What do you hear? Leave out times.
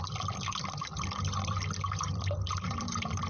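Steady, even pattering of dripping water, a fine continuous crackle of many small drops.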